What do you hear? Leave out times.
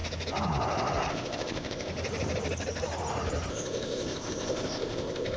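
A dog panting close to the microphone.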